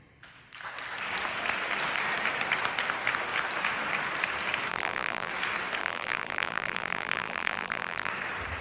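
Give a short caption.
Audience applause.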